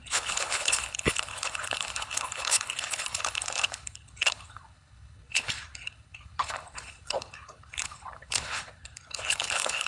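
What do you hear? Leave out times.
Fugu Hikata 500 spinning reel being cranked in two spells of winding, a steady whirring with a high tone in it, with a few sharp clicks in the pauses between.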